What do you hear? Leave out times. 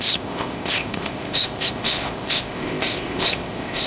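Puppies stirring against a wool blanket.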